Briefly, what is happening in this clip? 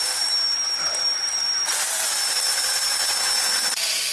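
Electric hand drill with a 1/8-inch bit drilling into a broken steel exhaust stud seized in a motorcycle cylinder head, enlarging the pilot hole.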